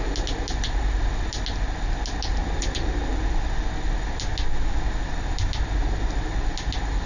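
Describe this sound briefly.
Buttons clicking as the camera's on-screen menu is stepped through, pressed in short runs with most presses giving a quick double click, over a steady low hum.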